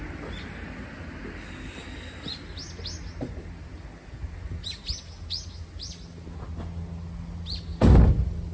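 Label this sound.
car engine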